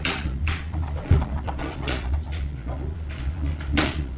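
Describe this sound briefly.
Soft, scattered taps and scuffs of a Maine Coon kitten's paws on a wooden floor, over a steady low rumble.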